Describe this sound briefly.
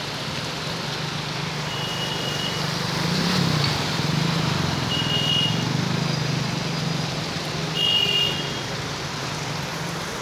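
Heavy rain falling steadily onto a flooded road, an even hiss of water.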